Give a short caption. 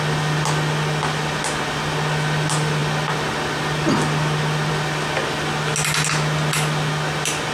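Plastic button clicks from an NVMPG handheld CNC pendant as its keys are pressed one at a time.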